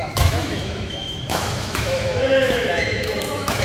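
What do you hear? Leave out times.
Badminton rackets striking shuttlecocks in rallies: sharp smacks at irregular intervals, echoing in a large hall, with players' voices mixed in.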